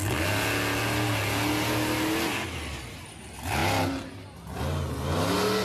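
Monster truck engine running loud and steady as the truck drives across a dirt arena. In the second half the driver revs it twice, the pitch sweeping up with each rev and dropping back between them.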